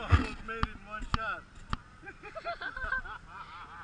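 Young children's high-pitched voices calling out and chattering, with three sharp clicks about half a second apart in the first two seconds.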